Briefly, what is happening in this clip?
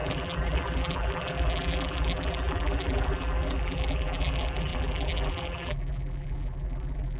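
Semi truck's diesel engine idling, heard from inside the cab as a steady low drone.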